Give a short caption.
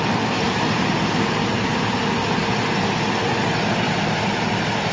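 102-horsepower FM World Star tracked corn combine harvester harvesting standing corn: a steady, loud mechanical running of its engine and threshing works under load.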